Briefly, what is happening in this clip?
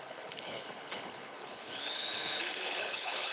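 Cordless drill on a roof of OSB sheathing.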